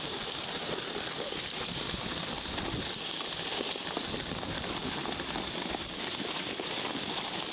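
A horse trotting with hoofbeats crunching in the snow, over the steady hiss of a sled sliding on snow behind it.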